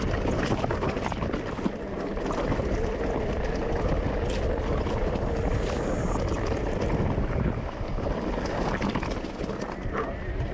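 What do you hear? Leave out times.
Wind rushing over the microphone and mountain-bike tyres rolling over a rough trail, with frequent small clicks and rattles.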